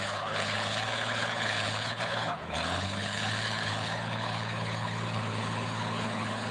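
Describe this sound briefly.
Tatra 815 8x8 trial truck's diesel engine working hard under load as the truck climbs a steep dirt slope.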